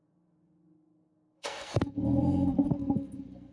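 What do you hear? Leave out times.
BMW G20 3 Series engine heard at the exhaust tip with the exhaust flap valve held open.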